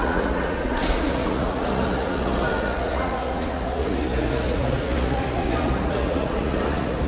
cologne, claudiusstr, fachhochschule
soundmap: köln/ nrw
atmo, stimmen, schritte, türen fachhochschule claudiusstr, kurz aussen dann innen, morgens
project: social ambiences/ listen to the people - in & outdoor nearfield recordings
29 May, ~22:00